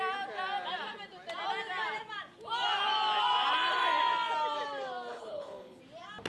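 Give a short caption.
Young children's high voices chattering and shouting over one another.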